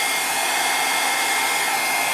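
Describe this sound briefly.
Hand-held hair dryer running steadily, a rush of air with a constant high whine, blowing thinned acrylic pour paint across a wood round.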